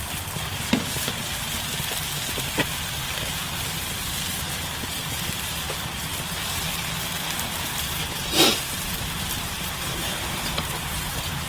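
Ground beef sizzling steadily in a cast iron skillet over the grill's flames, with a few sharp crackles and pops; the loudest comes about eight and a half seconds in.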